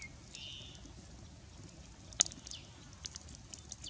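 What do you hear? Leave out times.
Small open fire of dry twigs crackling.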